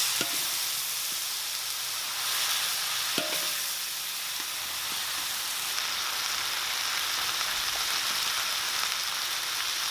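Leafy greens sizzling with a steady hiss as they are stir-fried in a hot aluminium wok. The metal spatula knocks against the wok with a short ring a couple of times.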